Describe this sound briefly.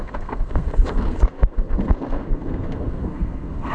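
Downhill mountain bike ridden fast over a dry dirt trail: tyres on dirt, a constant clatter and rattle from the bike over roots and bumps, and wind buffeting the microphone.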